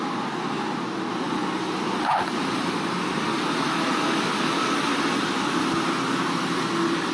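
One short, loud animal call about two seconds in, over a steady background hum.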